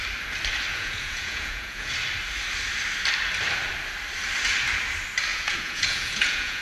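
Ice skate blades scraping and carving on ice in repeated strides, a hissing scrape that swells and fades, with short sharp knocks and a louder sharp scrape near the end.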